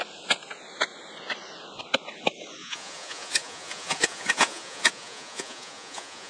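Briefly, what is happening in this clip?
Long-handled shovel digging into rocky, gravelly soil.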